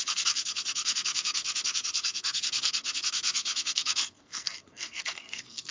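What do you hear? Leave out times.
Sandpaper being rubbed by hand on an old, unsealed wooden razor scale, with fast, even back-and-forth scratching strokes.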